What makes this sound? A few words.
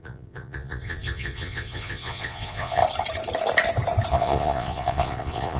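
wine pouring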